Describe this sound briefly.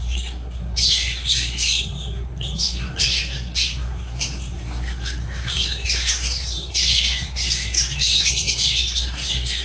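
Fischer's lovebirds chattering: a dense, almost unbroken run of high-pitched chirps with brief breaks, over a steady low hum.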